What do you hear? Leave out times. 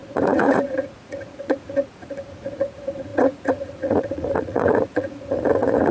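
Small clamps being handled and fitted onto a glued-up wooden box on a workbench: scattered clicks and knocks.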